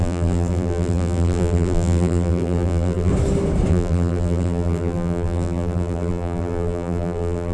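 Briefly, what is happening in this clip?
DAF DB250 double-decker bus in motion, heard from the upper deck: a steady engine drone and road noise.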